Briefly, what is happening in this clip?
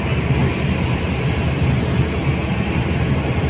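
Steady running hum in the cabin of a parked Mercedes-Benz OH 1526 NG coach, its engine idling and its air conditioning running.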